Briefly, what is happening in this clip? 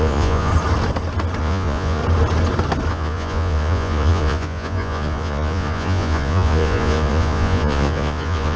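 15-inch-gauge steam locomotive under way, heard close up from a microphone mounted on its own pipework: a steady, loud mix of mechanical rattle, wheel-on-rail noise and hiss.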